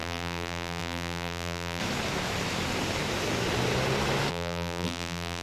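Heavy rain falling steadily, a continuous hiss. A lower rumble swells about three and a half seconds in and cuts off suddenly just after five.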